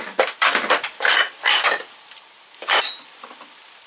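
Metal tools and parts clinking and scraping as they are handled on a workbench: a run of short knocks and rattles, the loudest about two and a half seconds in.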